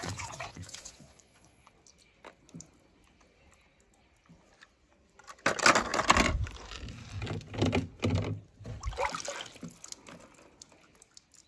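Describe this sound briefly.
Water splashing and sloshing in a plastic tub as a hand reaches in among die-cast toy cars and lifts them out, dripping.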